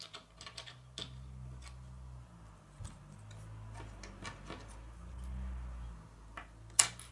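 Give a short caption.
Small plastic Lego bricks clicking and snapping together as they are handled, a scatter of sharp clicks and taps.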